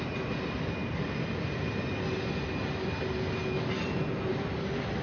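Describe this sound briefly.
Slow-moving freight trains rolling over steel bridges: a steady rumble of wheels on rail, with high squealing tones from the steel wheels coming and going throughout.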